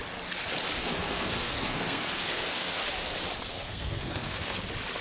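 Wind blowing across the microphone: a steady loud rush with a low buffeting rumble.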